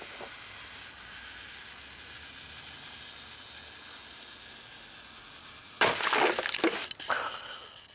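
A lit fuse hissing steadily for about six and a half seconds. Then a small explosive charge goes off, a sudden loud blast with a quick run of sharp cracks and scattering debris over about a second and a half.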